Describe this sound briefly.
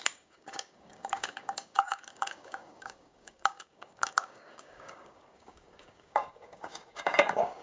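Metal clicks, clinks and light rattles of a motorcycle rear brake caliper and its brake pads being handled and fitted, the pads shifting against the caliper body.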